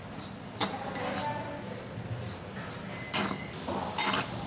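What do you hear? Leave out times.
Metal spoon stirring a dry flour mix in a glass bowl, scraping and clinking against the glass now and then, five or so times.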